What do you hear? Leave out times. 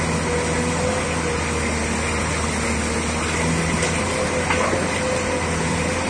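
Komatsu PC200 excavator's diesel engine running steadily, with a steady whine on top and a few sharp knocks scattered through.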